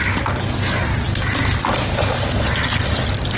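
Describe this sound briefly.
Hands squeezing and crumbling wet soil in muddy water: soft squelches, drips and small splashes.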